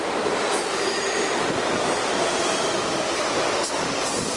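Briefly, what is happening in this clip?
Bombardier R62A subway train pulling into the station, its cars rumbling along the rails with steel wheels squealing.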